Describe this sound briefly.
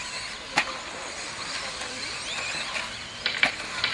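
Trackside ambience at an electric RC off-road race.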